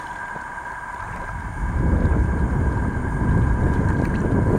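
Steady high-pitched chorus of night insects, joined about two seconds in by a low rumbling on the microphone.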